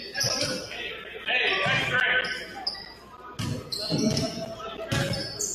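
A basketball being dribbled on a hardwood gym floor, echoing in the hall, with short high sneaker squeaks and players' indistinct shouts in between.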